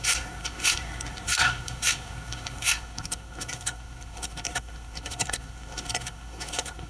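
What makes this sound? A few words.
vegetable peeler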